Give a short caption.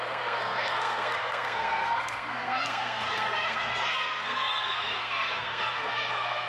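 Volleyball rally on a hardwood gym court: the ball is struck and bounces on the floor, over players calling and spectators shouting.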